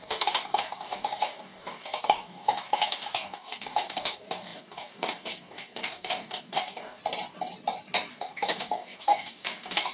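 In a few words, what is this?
spatula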